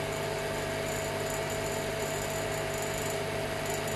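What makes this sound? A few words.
hum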